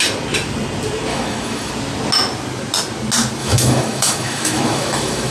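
Eggs being cracked into a glass bowl: a string of sharp taps and clicks of eggshell against the bowl's rim and a steel spoon, the loudest about two seconds in and near the end, the last with a short high ring.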